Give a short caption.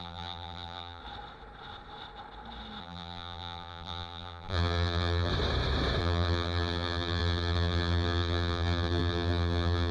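A car driving, heard from a camera mounted on its outside: road noise with an engine note rising and falling.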